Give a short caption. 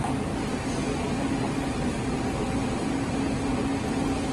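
Steady hum of kitchen machinery.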